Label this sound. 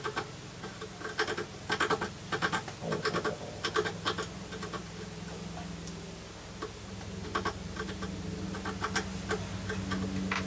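tapping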